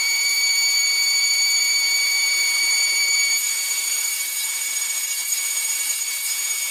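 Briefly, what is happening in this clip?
Thickness planer running with a steady high-pitched whine.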